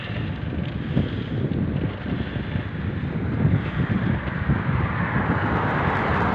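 A pickup truck approaching from behind on the highway and passing close by, its engine and tyre noise swelling steadily to its loudest near the end, over wind rumbling on the microphone.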